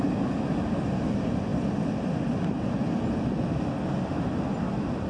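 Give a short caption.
CN freight train rolling past at a distance: a steady, even rumble of the cars' wheels on the rails.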